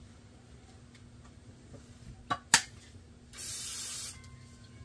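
WD-40 aerosol can sprayed in one short hiss lasting a little under a second, about three and a half seconds in. Two sharp clicks come just before it.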